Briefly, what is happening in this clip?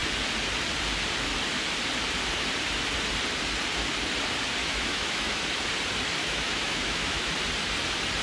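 Water pouring over a concrete canal dam spillway and splashing into the pool below: a steady, even rushing.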